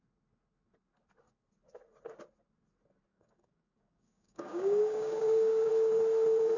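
Canister vacuum cleaner switched on about four and a half seconds in: the motor whirs up in pitch and settles into a loud, steady run. A few faint knocks of the hose and wand being handled come before it.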